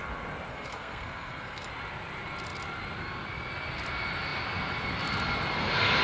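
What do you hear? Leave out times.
Airbus A320-family twin-engine jet airliner on final approach passing low overhead.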